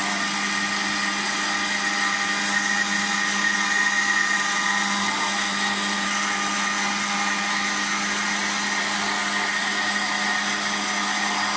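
Electric countertop blender with a glass jar running steadily, blending a mint, lemon and Sprite drink with ice cubes, with a constant even motor whine.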